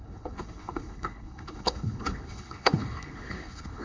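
Sparse light clicks and taps of hand tools on metal as the thermostat housing's 8 mm bolts are worked loose.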